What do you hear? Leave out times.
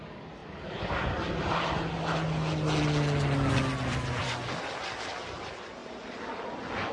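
Single-engine firefighting air tanker flying low overhead.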